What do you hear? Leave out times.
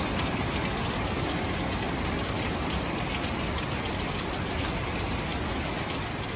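Steady rain falling on shallow standing water among marsh grass: a dense, even hiss of countless small drops striking the water's surface, unchanging throughout.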